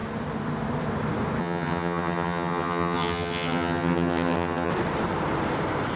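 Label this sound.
vehicle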